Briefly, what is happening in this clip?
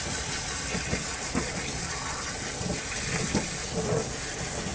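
A handheld sink spray nozzle on its jet setting, turned down a little, blasting water onto a plant's root ball to wash sphagnum moss out of the roots.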